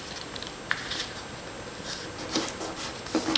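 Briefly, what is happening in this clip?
A sheet of paper being folded and creased by hand on a tabletop: irregular rustling and sliding with sharp little crinkles as the folds are pressed flat.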